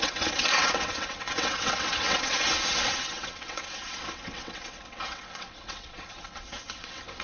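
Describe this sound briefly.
Plastic packaging crinkling and rustling as it is handled: a poly mailer bag and an inflatable air-column cushion wrap.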